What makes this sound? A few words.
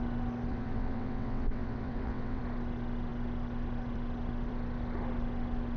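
quadcopter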